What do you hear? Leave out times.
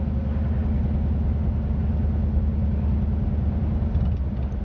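Steady low rumble of a car's engine running at idle, heard from inside the vehicle.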